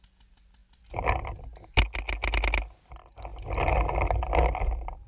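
A quick string of sharp paintball pops, about seven in under a second, begins about two seconds in. Loud rustling and scraping of the player's movement comes before and after them.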